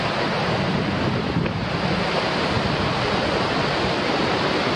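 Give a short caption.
Fast glacier-fed creek rushing over rocks as loud, steady whitewater.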